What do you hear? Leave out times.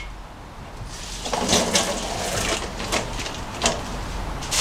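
Dishes and utensils being handled on a kitchen counter.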